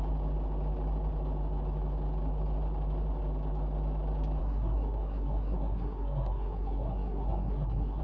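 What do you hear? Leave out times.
Rally car engine idling steadily while the car stands still, heard inside the cockpit.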